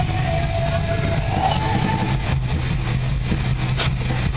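Steady low rumble of a car on the move, engine and road noise. A held tone rises slightly over the first two seconds and stops, and there is a single click about four seconds in.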